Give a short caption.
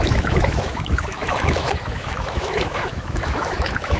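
Floodwater sloshing and splashing in an uneven rhythm as someone wades through it, with a few louder splashes.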